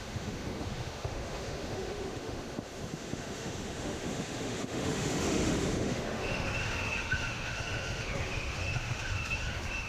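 Surf breaking against jetty rocks, heard under heavy wind buffeting the microphone. The wash swells louder about halfway through as a wave crashes in.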